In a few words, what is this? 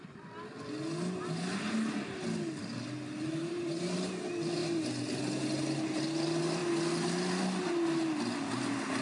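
car engine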